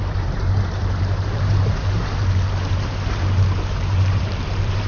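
Sailing yacht's inboard engine running at a steady low drone, with water rushing along the hull as the boat motors along.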